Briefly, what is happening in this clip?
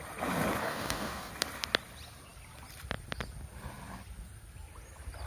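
An Asian elephant splashing and sloshing about in a muddy pond as it sinks into the water and moves, with louder surges of splashing a few times.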